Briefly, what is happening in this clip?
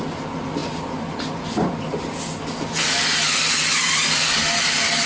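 Sliced potatoes frying in olive oil in a pan.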